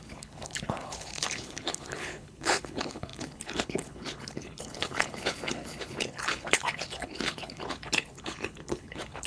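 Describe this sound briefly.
Close-miked chewing of a double-patty bacon cheeseburger: irregular crunching bites and wet mouth sounds.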